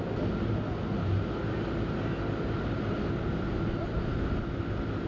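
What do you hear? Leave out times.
Street ambience: a low engine hum from idling vehicles with indistinct voices in the background and, for stretches, a steady high-pitched tone. The background shifts abruptly a few times.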